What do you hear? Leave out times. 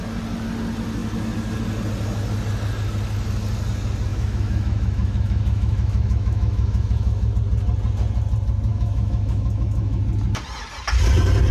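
Car engine idling steadily and slowly getting louder.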